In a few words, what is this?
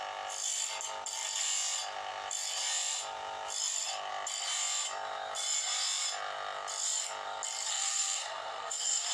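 bench grinder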